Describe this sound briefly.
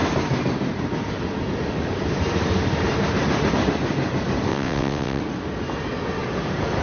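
Freight cars of a long mixed manifest train rolling past at speed: a steady rumble of steel wheels on the rails with clickety-clack over the joints.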